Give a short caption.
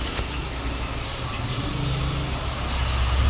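Cosmos 16-WFGR wall fan running.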